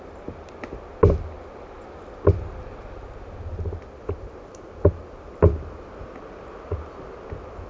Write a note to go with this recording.
she trees rub at each other they always produce these strange, and every time different sounds